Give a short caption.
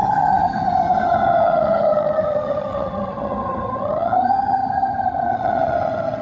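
Fire truck siren sounding as the rig passes.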